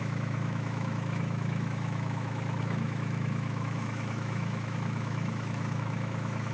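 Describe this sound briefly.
Boat engine running steadily under way, a constant low hum.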